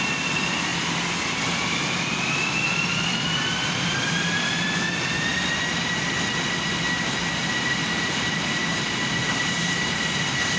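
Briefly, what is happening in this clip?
Long Island Rail Road M7 electric train departing underground: a steady hum and hiss.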